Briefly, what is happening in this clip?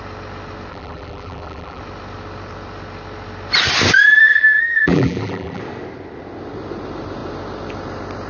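Whistle rocket motor burning STRIKE whistle fuel while lifting a payload of almost a kilo.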